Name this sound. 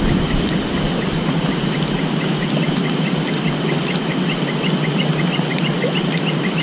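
bird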